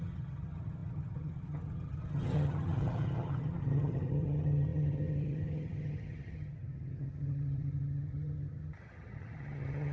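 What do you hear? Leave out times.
Chevrolet Beretta's 60-degree V6 through a custom 2.5-inch exhaust with a fiberglass-packed muffler.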